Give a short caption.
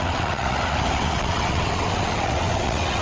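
Street traffic: a steady low rumble.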